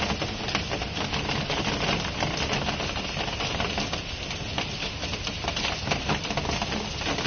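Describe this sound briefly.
Heavy monsoon rain pouring steadily, a dense patter of countless fine drop ticks.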